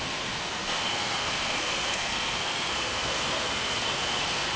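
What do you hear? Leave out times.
Textile mill's yarn-winding machines running: a steady, dense noise with a faint high whine held throughout.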